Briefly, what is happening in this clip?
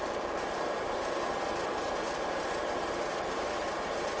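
Class 219 diesel locomotive running steadily, heard from inside its cab.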